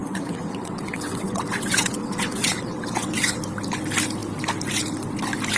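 Shallow water sloshing and splashing in a dozen or so short, irregular splashes as a carp held by hand is let go, the fish and the hand stirring the surface. The splashes come mostly from about one and a half seconds in.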